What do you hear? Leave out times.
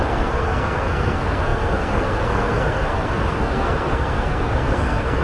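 Steady rushing noise of a flowing river's current running past the rocky bank, with a deep low rumble underneath.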